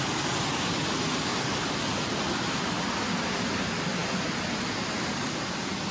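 Rushing river water in a gorge: a steady, even hiss of fast-flowing water.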